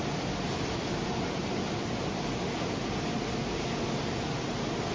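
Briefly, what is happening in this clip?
Machinery of a waste-tyre rubber powder production line running steadily: a loud, unbroken industrial noise with a couple of steady hum tones in it.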